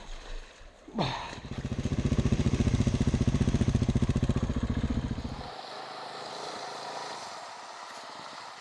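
Two quick falling sweeps, then a KTM 690's single-cylinder engine running close to the microphone with a fast, even pulse for about four seconds, which stops suddenly. After that a steady rushing hiss of river water with a motorcycle engine further off.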